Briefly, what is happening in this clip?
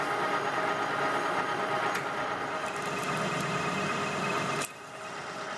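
Metal lathe running while a carbide insert tool turns a steel blank, a steady machine whine over the cutting noise.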